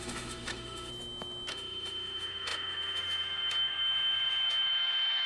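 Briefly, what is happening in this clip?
Film sound-design riser.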